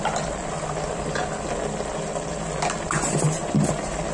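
Chicken pieces simmering in their own juices in a pressure-cooker pot: a steady bubbling hiss, with a few sharp clicks and taps, the loudest about three seconds in.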